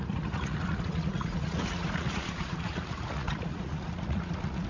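Small boat engine running steadily, a constant low hum, with water noise over it.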